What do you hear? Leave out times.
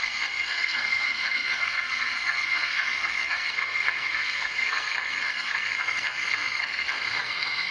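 Steady, loud hiss with a fine fast flutter in it, from a sound-fitted model steam locomotive's speaker.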